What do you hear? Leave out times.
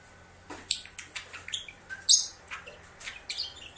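Budgerigar chattering and warbling: a quick run of chirps and clicks mixed with short warbled notes.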